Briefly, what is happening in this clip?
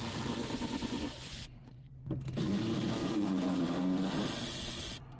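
A steady low hum with scattered small clicks and clinks.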